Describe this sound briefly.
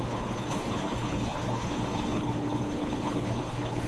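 Steady hum and hiss of kitchen machinery, with a faint tone that comes and goes.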